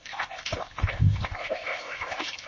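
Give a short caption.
Feet wading through shallow river water, with irregular splashing and sloshing at each step and low thuds among them.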